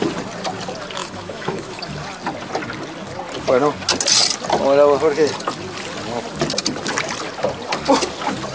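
Steady wind and river-water noise on an open fishing boat, with short bits of voice in the middle. About eight seconds in comes a short sharp splash-like hit, and another just before the end, as the released boga drops back into the river.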